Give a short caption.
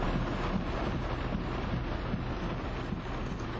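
Heavy rain and strong wind in a downpour.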